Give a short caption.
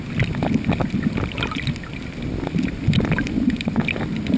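Muffled underwater sound picked up by a submerged camera: an uneven low rumble of moving water with scattered small clicks and knocks.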